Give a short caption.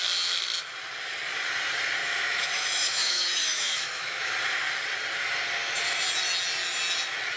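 Grinder grinding steel.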